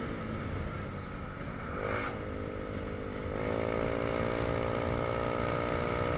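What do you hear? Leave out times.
Motorcycle engine running at cruising speed, heard from the bike with road and wind noise.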